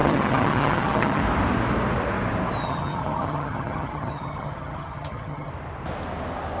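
Outdoor background noise that slowly fades, with a few short, high bird chirps about halfway through.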